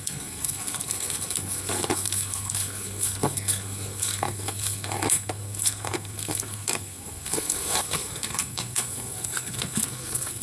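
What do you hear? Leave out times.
Screwdriver tightening hose clamps on a rubber fuel hose: scattered small clicks and scrapes of metal on metal and a rubber-gloved hand.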